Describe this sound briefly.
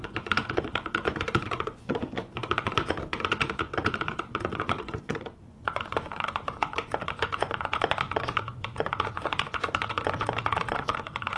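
Fast, continuous typing on a custom 60% mechanical keyboard with Novelkeys x Kailh Cream linear switches on an aluminium plate in a bamboo case: a dense stream of keystroke clacks with a few brief pauses. For most of it the keyboard sits on a cloth mat.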